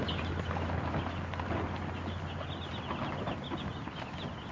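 A brood of baby chicks and ducklings peeping: many short, high chirps overlapping continuously.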